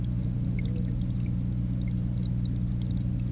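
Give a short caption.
Steady low hum of a reef aquarium's water pumps heard through a camera submerged in the tank, with scattered faint ticks and crackles.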